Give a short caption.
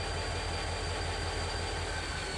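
Wheeling & Lake Erie diesel locomotive running at close range while standing.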